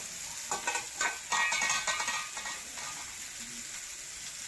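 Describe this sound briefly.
Indian mackerel frying in coconut oil with curry leaves in a small pan, sizzling steadily.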